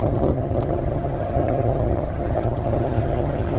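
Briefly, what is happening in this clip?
Steady wind rumble and road noise on a bicycle-mounted GoPro during a ride along city streets, with light car traffic.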